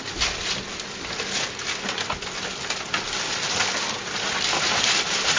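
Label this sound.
plastic bag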